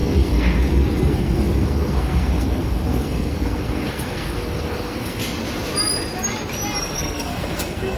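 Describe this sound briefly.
Paris Métro train running into the platform, a loud steady low rumble that gradually eases as it slows.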